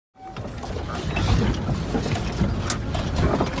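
Cabin noise inside a Volkswagen Vanagon Syncro crawling over a bumpy, rocky dirt trail: a steady low rumble with irregular rattles and knocks from the van's body and interior. It starts about half a second in.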